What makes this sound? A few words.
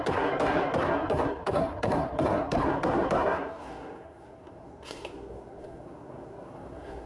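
hammer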